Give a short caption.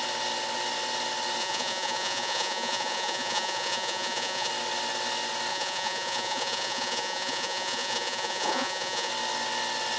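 Steady mechanical whirr of a film projector running.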